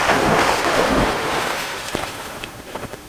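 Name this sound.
water splashing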